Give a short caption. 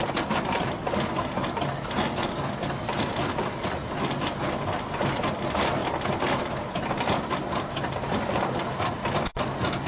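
Small narrow-gauge steam locomotive heard from its footplate, running light round its coaches: steady running noise with frequent irregular clicks and knocks from the wheels and motion on the track.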